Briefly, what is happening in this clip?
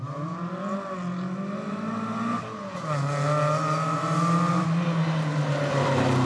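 Fiat 850 Berlina rally car engine accelerating hard.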